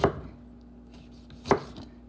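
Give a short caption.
Chef's knife chopping on a wooden cutting board.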